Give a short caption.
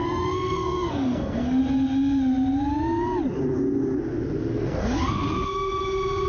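FPV quadcopter's brushless motors (DYS Samguk Wei 2300kV) and propellers whining loudly, the pitch sweeping up and down with the throttle, over a haze of wind rush.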